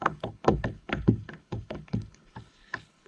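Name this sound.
kayak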